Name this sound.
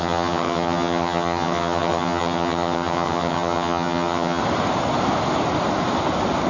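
ocean waves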